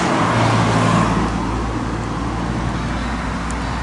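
BMW E39 M5's 4.9-litre S62 V8 idling steadily, heard straight from the open engine bay as a low, even hum.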